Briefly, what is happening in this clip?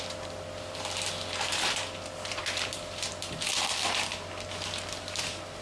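Squishing and crinkling in irregular bursts as feet in rubber flip-flops trample cream cakes on a plastic sheet.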